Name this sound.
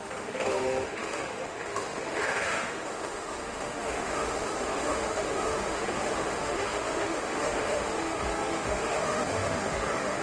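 tractor engine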